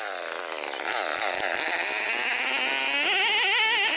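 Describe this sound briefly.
A few faint scrapes.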